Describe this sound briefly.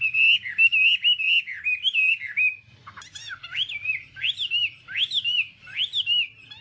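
Chinese hwamei (poksay Hongkong) singing loud, varied whistled phrases that slide up and down.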